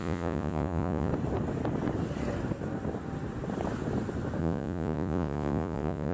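Wind buffeting the phone's microphone while on the move: a steady low rumble and rush.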